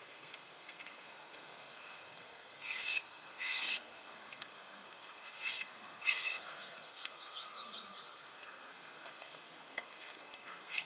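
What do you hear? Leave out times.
Steady high chirring drone of insects.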